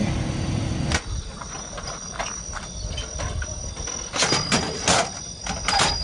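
A black collapsible camp grill box being unfolded and set down on grass: a few sharp plastic-and-metal knocks and clatters in the second half. Before that, a low background rumble cuts off about half a second in, and a faint steady insect chirp runs underneath.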